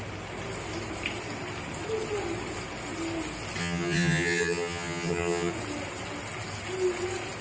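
Carrots, green chillies and bay leaves frying gently in oil in an aluminium pot: a low, steady sizzle, with a brief louder sound about three and a half seconds in.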